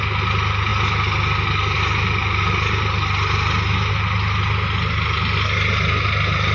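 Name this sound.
tractor engine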